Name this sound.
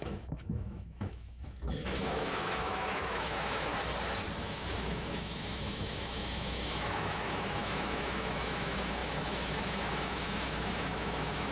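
water sprayer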